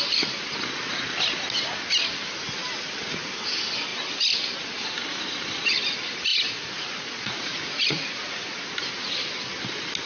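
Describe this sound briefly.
Birdsong.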